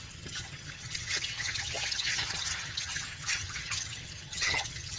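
A thin stream of water pouring onto a slimy, cud-covered cow stomach as it is rinsed by hand: steady splashing and trickling, with a couple of sharper splashes in the second half.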